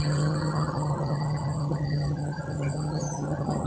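Steady rush of water flowing along a narrow irrigation ditch, under a high steady insect drone. A few short bird chirps come about three seconds in.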